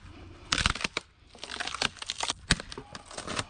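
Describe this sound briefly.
Scrap being handled and loaded: a run of irregular knocks and clatters with scraping and rustling between them.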